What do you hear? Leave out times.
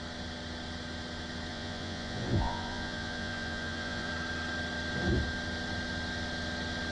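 Bambu Lab X1 Carbon 3D printer running during a filament change: a steady hum and a thin whine from its fans and motors.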